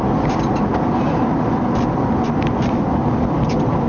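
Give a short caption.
Steady running noise of a car inside its cabin, with scattered small clicks and knocks.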